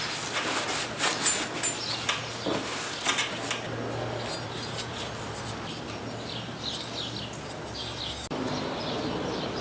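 Workbench handling sounds: small clicks, taps and scrapes from tools and parts being handled while a lawn tractor starter motor is cleaned and masked with painter's tape. The sound changes abruptly about three-quarters of the way through.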